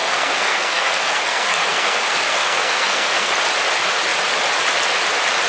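Mountain stream rushing steadily over rocks, a loud, even water noise; the creek is running high and full after rain.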